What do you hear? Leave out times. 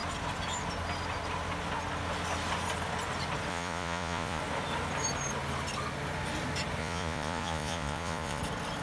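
Shantui DH17B2 crawler bulldozer at work: its diesel engine runs steadily under load, with squealing from the steel tracks.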